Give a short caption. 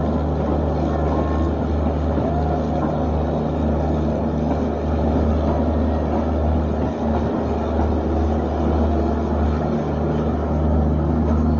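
Trains moving through a station: the steady low rumble and hum of an express's coaches rolling past.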